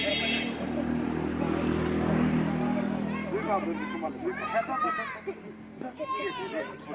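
Boys' voices calling and shouting during a kabaddi game: one voice is held low and steady for a couple of seconds, then high-pitched children's calls follow in the second half.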